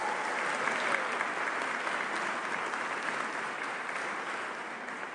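Wedding guests applauding, an even clapping that dies away near the end.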